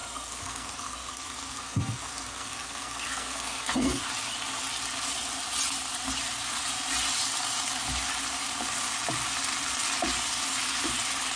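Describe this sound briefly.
Onion and tomato sauté sizzling steadily in a frying pan as a wooden spatula stirs it, with a few knocks of the spatula against the pan.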